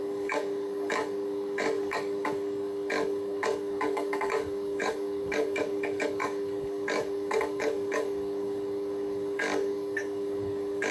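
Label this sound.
fluorescent starter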